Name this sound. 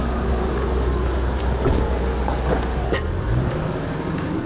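car engine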